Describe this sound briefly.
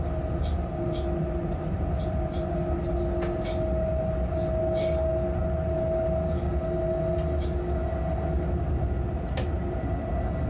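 Locomotive running light, heard from inside its cab: a steady low rumble with two steady hum tones over it and scattered short clicks.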